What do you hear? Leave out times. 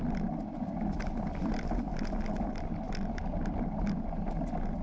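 Early-1990s Marin rigid mountain bike, no suspension, rolling fast over a dirt trail: a steady low rumble from the tyres, broken by frequent short clicks and rattles as the bike goes over bumps.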